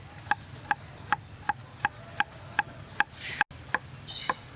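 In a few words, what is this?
knife chopping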